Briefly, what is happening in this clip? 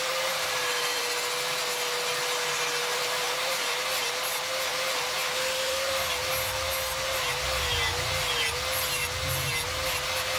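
Handheld angle grinder with an abrasive disc grinding the flat of a steel knife blade: a steady motor whine over a gritty hiss.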